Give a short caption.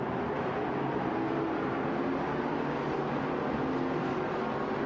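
A field of dirt-track pro stock cars racing, many engines running together at speed in a steady, dense din with a few faint wavering engine tones.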